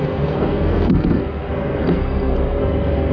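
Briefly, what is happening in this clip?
Steady low rumble of vehicle engines with several steady tones running through it. A few sharp knocks come over it.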